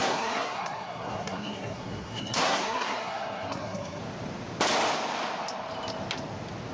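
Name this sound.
pistol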